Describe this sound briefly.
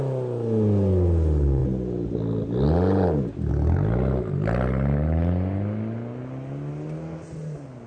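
Fiat 500 Turbo's 1.4-litre turbocharged four-cylinder, with a Madness aftermarket exhaust, idling steadily.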